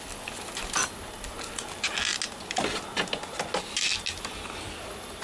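Scattered light knocks, clicks and rustles as cables and a plastic cat carrier with a wire grille door are handled.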